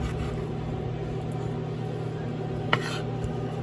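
A chef's knife cutting through smoked sausage and knocking against a bamboo cutting board, once at the start and more sharply about three seconds in, over a steady low hum.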